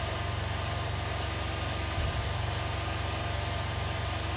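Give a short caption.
Steady low mechanical hum of a running motor.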